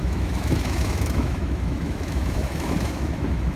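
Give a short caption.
English Electric Class 37 diesel locomotive.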